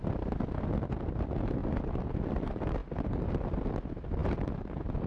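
Loud, choppy wind buffeting on the microphone of a camera riding on a Nissan Xterra as it drives over sand dunes, with the vehicle's engine running underneath.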